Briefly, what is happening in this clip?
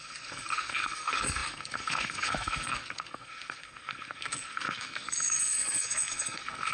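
Mountain bike ridden slowly over a rough dirt trail, rattling and clattering, with frequent irregular sharp knocks as it goes over bumps. Brief high squeaks come and go a few times.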